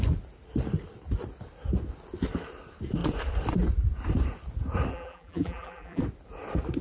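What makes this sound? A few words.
footsteps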